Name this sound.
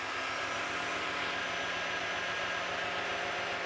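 car engine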